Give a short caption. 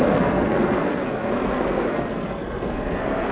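Fagradalsfjall volcano's erupting cone, spattering lava, making a steady low rumbling roar.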